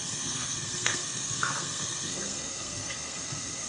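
A covered pot of spice masala frying in oil on a gas stove, giving a steady sizzling hiss as the masala browns and the oil separates. There are two faint clinks about a second in and one and a half seconds in.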